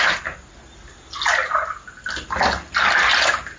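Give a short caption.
Milk pouring from a plastic gallon jug into a plastic measuring cup and splashing as the cupful is tipped into a plastic mixing bowl.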